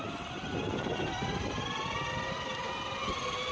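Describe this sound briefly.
Electric ride-on toy car's motor and gearbox whining, the pitch rising as it speeds up and falling back as it slows, several times over.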